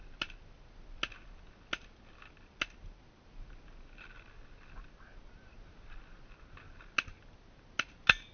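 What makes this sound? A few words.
paintball marker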